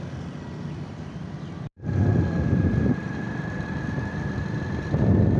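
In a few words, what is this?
motorcycle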